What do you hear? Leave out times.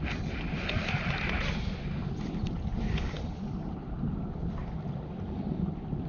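Wind buffeting the camera's microphone, a steady low rumble, with occasional brief rustles of the rod and reel being handled.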